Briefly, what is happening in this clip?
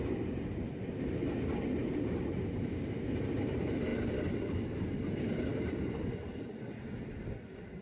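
Former JR 205-series electric commuter train running past close by, a steady heavy rumble of its wheels on the rails.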